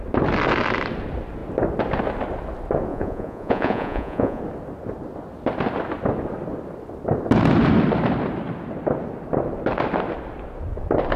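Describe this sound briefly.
Many fireworks exploding: a near-continuous run of bangs and crackles, each trailing off.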